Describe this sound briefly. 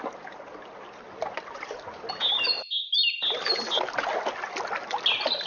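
A steady wash of water sound, with a small bird calling several times in short bursts of quick, high chirps. The sound cuts out abruptly a few times.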